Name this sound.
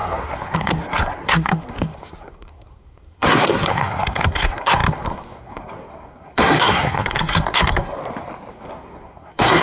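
rifle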